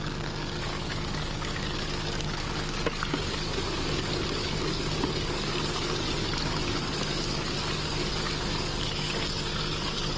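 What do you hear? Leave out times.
Spring water pouring and running steadily, with a steady low hum underneath.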